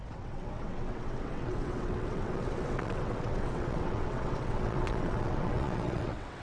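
A car driving: engine and tyre noise swelling about half a second in, holding steady, then cutting off sharply near the end.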